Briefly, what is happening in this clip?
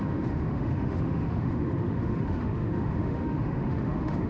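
Steady cabin roar of a Boeing 737 MAX 8-200 climbing out, heard from a window seat over the wing: the CFM LEAP-1B engines and the airflow over the fuselage.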